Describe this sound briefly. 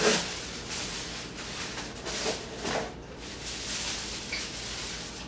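Household handling noises: irregular rustling and scraping with light knocks and clatter, over a steady low hum.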